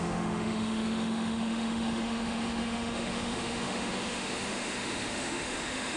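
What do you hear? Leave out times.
1984 Audi 4000 race car's engine running hard under racing load, heard loud inside the stripped, caged cabin along with road and wind noise.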